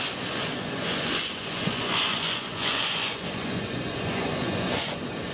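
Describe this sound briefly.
J27 0-6-0 steam locomotive No. 65894 getting under way.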